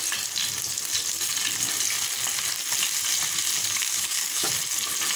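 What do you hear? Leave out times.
Chilli-and-turmeric-coated anchovies sizzling in shallow hot oil in a frying pan, a steady high hiss with fine crackling, as a metal spoon stirs and lifts out the last fried pieces.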